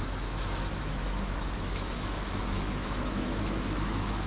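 Mitsubishi Fuso Fighter's 6M60 turbo-diesel inline-six idling steadily, a loud even rumble.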